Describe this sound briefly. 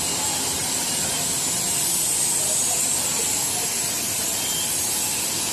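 Steady, even hiss of factory background noise beside a biscuit production line's machinery and conveyors, with no distinct rhythm or knocks.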